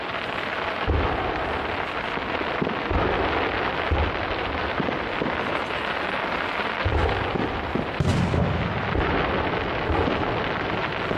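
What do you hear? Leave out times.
Fireworks display: a continuous dense crackling with repeated booming shell bursts.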